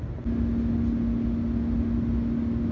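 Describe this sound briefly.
Steady low mechanical hum with a held tone over a rumble.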